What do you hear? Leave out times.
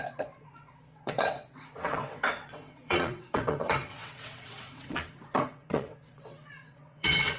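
Glass jars and bottles clinking and knocking as they are picked up and set down on a stone countertop, a dozen or so sharp knocks at irregular intervals.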